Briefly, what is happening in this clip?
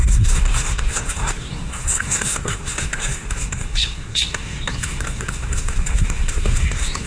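Plastic hand-trigger spray bottle squirting water in quick, repeated short spritzes onto a greater coucal's feathers.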